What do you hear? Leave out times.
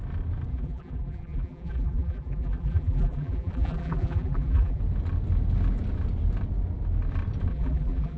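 In-cabin road and engine noise of a Toyota car driving over a rough, unpaved road: a steady low rumble with a few short knocks and rattles from bumps.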